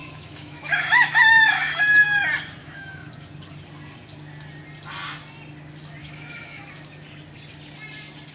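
A rooster crowing once, about a second in, for about two seconds, with fainter calls following later.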